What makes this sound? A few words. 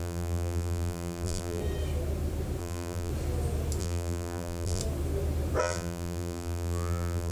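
computer mouse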